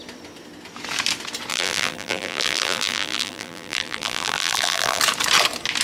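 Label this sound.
pouring liquid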